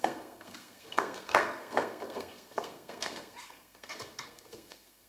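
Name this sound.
footsteps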